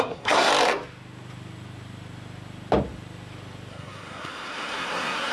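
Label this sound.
cordless drill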